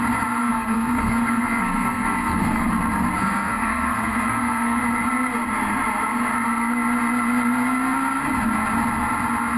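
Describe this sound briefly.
Rallycross car's engine at full race pace, heard from inside the cabin. It revs up and down through the corners, with brief dips in revs as gears are changed a few times.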